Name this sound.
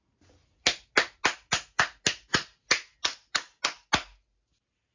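clapping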